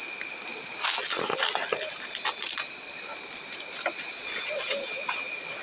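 Night insects trilling in a steady high, unbroken tone. Over it come crunching footsteps and crackling of dry leaves and twigs underfoot, sharpest about a second in, then a run of smaller crackles.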